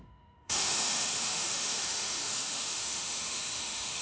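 Air Lift 3P air suspension venting air from its bags to drop the car: a loud hiss that starts suddenly about half a second in and slowly fades. A short thump comes just before it.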